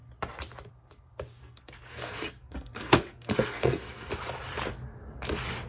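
Nail art foil packaging being handled: crinkling and rustling of plastic packs with scattered sharp clicks and taps. The loudest is a sharp click about two and a half seconds in.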